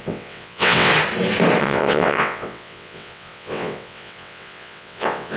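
A pneumatic pin nailer fires once with a sharp snap. A second later come a run of knocks and clatter as the nailer and wooden parts are set down and handled on the workbench, with a few more light wooden knocks near the end.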